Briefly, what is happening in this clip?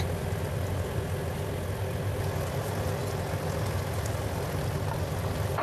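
Steady low mechanical hum, with a few light clicks of a metal spoon and a spatula against a nonstick pan of simmering tomato sauce.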